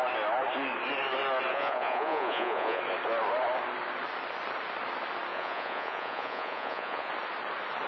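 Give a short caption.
A CB radio receiving skip on channel 28: a distant operator's voice comes through over static and is not clearly made out.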